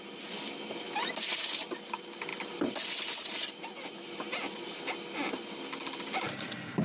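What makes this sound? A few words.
hand sanding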